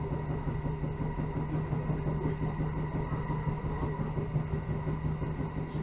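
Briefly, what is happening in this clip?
Electric local train running along the line, heard inside the carriage: a steady running hum with wheel-on-rail noise.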